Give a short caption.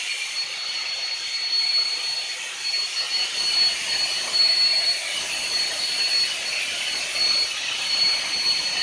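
Vacuum cleaner motor blowing air through a hose into a large inflatable vinyl whale: a steady high whine over rushing air.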